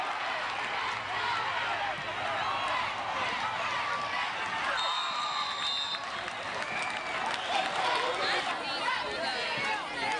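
Crowd at a high school football game, many voices shouting and cheering at once.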